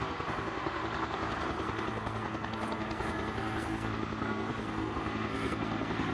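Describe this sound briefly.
Helicopter hovering and carrying a sling load of wreckage, its rotor blades beating in a fast, even pulse over the steady drone of its engine.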